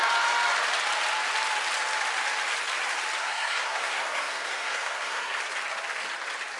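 Audience applauding after a punchline, loudest at the start and slowly dying away, with a long held whoop from one voice over it for the first few seconds.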